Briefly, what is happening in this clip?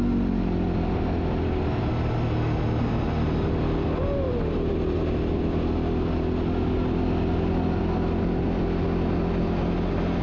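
ATV engine pulling away.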